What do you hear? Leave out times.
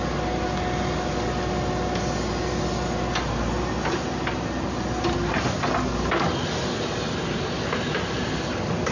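JCB 3DX backhoe loader's diesel engine running steadily while the backhoe digs.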